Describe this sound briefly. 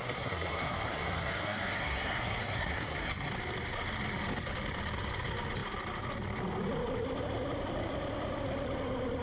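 Onboard sound of a 1/8-scale brushless electric RC car driving.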